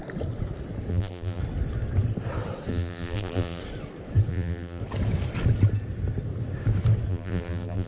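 Wind noise on the microphone beside a flowing river, with scattered light clicks and knocks from hands working a spinning rod and reel.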